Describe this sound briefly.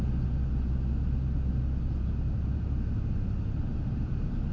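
Steady low rumble of a moving vehicle, swelling and easing slightly without a break.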